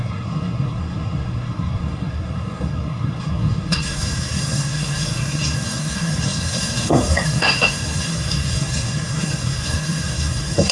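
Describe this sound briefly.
Dishes being washed by hand in a stainless steel sink.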